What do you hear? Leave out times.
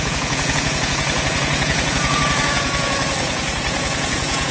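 Homemade band-saw mill running steadily as its blade saws lengthwise through a large acacia log, with an even engine-like pulse underneath.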